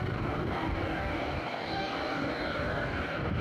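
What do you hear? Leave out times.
Jet airliner engines running on an airport apron.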